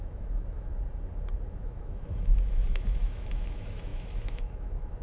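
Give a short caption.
A draw on a Simurg RDTA vape atomizer.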